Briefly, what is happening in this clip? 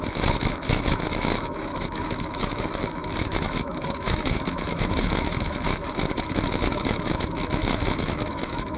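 Wind rumbling on the microphone of a camera carried on a moving bicycle, mixed with rolling noise. The noise swells and fades unevenly, and a faint steady whine sits underneath.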